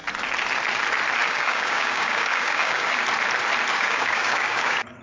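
Applause: a crowd clapping steadily, starting suddenly and cutting off abruptly about five seconds in.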